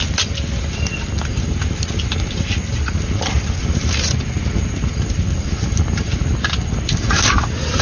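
Wood campfire burning with a low steady rush of flame and scattered sharp pops and cracks, the two loudest close together near the end as sparks fly.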